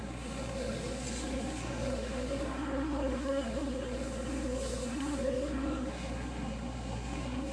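Volvo EC140DL hydraulic excavator working: the diesel engine runs steadily with a steady whine from the hydraulics as the arm and bucket dig.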